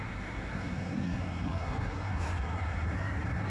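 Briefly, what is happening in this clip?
A motor vehicle's engine running low and steady.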